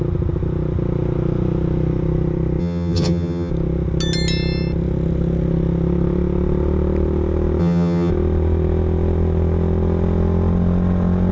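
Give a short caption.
Suzuki Satria F150 fuel-injected single-cylinder engine running through an aftermarket racing exhaust while riding at low speed. Its pitch climbs slowly as the bike gathers speed.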